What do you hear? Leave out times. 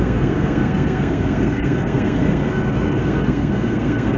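Cabin noise of a Boeing 737-700 in flight: its CFM56 turbofan engines and the airflow make a steady, loud rush.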